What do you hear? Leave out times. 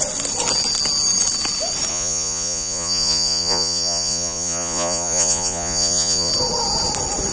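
Steady shrill chorus of crickets and other night insects, with scattered crackles and rustles from a small fire of wet leaves being fed by hand. Faint dogs bark and yelp in the distance now and then.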